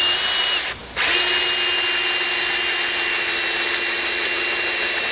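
JCB brushless cordless drill driver in low speed (position one) driving a screw into a 2x4: a steady motor whine, briefly stopping about a second in, then running steadily for about four more seconds before cutting off near the end.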